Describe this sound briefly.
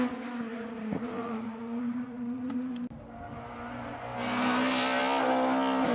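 Rally cars taking a bend at full attack one after another, about four in turn, engines revving hard and falling away through gear changes.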